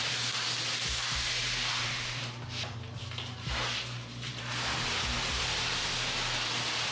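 Large flat-pack cardboard box scraping as it is dragged across the floor, a steady hissing scrape with short breaks about two and a half and three and a half seconds in.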